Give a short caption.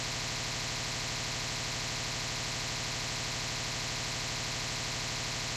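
Loud, steady buzzing hiss like static, with no change or breaks at all.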